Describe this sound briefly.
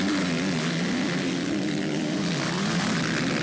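Motocross bike engines revving hard, pitch rising and falling as they accelerate and shift.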